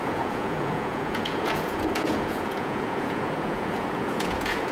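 Steady background hiss with a few light clicks and knocks: a couple about two seconds in and a few more near the end.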